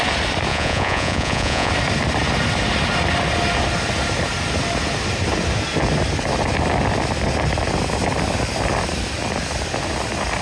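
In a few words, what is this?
jet aircraft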